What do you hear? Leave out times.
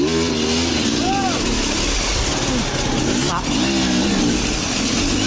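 Sherco enduro motorcycle engine revving up and down again and again as the bike works its way up a rocky stream bed, with water splashing under the wheels.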